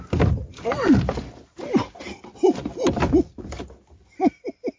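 A voice giving several drawn-out exclamations, each falling in pitch, over dull thumps, then a short burst of quick laughter near the end.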